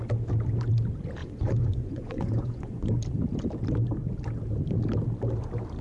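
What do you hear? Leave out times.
Small waves lapping and slapping against the hull of a sit-on-top kayak, with repeated low thumps and short splashy clicks.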